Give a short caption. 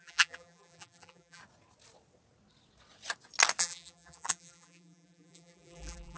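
Small LEGO plastic pieces clicking and clattering as they are handled and pressed into place.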